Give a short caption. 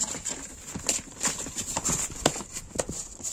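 Domestic pigeons fighting in a cardboard nest box.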